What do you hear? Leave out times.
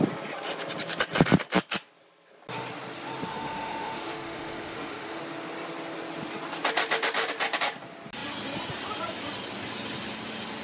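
Workshop power tools in quick succession: a cordless drill running with a countersink bit, two short passages of fast rattling clicks from driving screws, and the steady hiss of a compressed-air spray gun applying finish.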